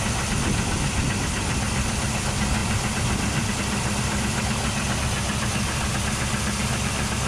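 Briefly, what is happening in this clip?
Brandt grain auger running steadily, a constant mechanical drone with a low hum, as shelled corn pours from its spout into a semi grain trailer.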